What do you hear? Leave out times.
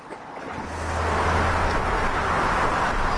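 Road traffic passing on a street beside the tracks, mixed with wind on the microphone.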